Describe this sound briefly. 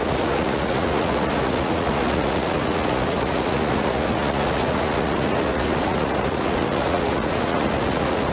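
Steady rush of wind and tyre noise from a vehicle travelling at speed on a wet road, picked up by a camera mounted low beside the wheel, with a faint steady hum underneath.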